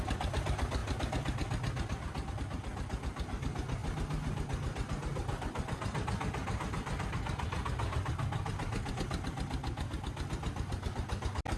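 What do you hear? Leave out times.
Single-cylinder diesel engine of a công nông three-wheeled farm truck, rated at 24 horsepower, running steadily under load with a fast, even beat as the truck hauls a full bed of sand.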